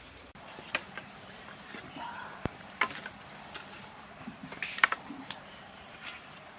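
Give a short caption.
Scattered sharp clicks and knocks of sticks and firewood being handled.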